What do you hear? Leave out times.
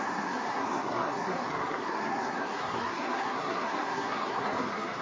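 Steady road noise inside a moving car's cabin at freeway speed: tyres rolling and wind rushing past the windows.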